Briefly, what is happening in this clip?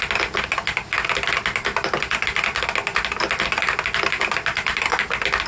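Continuous fast typing on an EPOMAKER DynaTab 75 mechanical keyboard.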